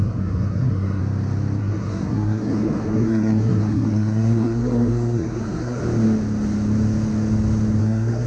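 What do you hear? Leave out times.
Sea-Doo personal watercraft engine running at speed.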